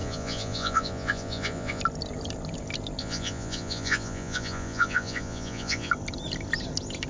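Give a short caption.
Water trickling and dripping into a small garden fish pond: many small, irregular plinking drops over a steady faint hum.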